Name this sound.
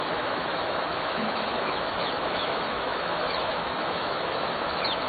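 outdoor ambience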